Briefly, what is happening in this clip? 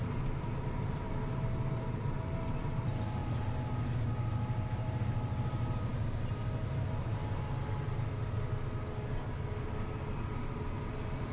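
John Deere 8270R tractor engine running steadily under load, heard from inside the cab while pulling a seed drill.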